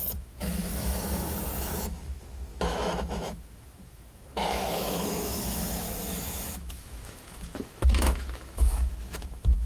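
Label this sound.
pencil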